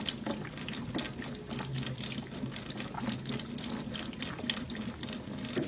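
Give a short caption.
Kitchen tap running in a thin trickle into a metal sink, spattering and dripping as two cats lap at the stream.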